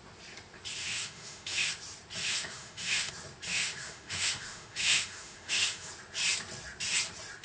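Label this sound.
knife sharpening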